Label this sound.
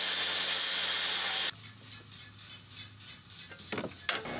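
welder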